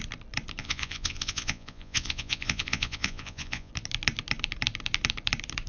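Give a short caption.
Steady fast typing on a Ginkgo65 Pro custom mechanical keyboard with heavily lubed DangKeebs Cookies n Cream tactile switches and NicePBT keycaps, the plate on mixed silicone and poron gaskets. The key strikes sound a little muted.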